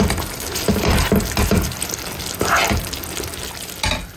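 Spatula scraping and stirring beef chunks in a frying pan with a little hot liquid, irregular wet scrapes against the pan as the browned bits are worked off the sides (deglazing). The sound stops about four seconds in.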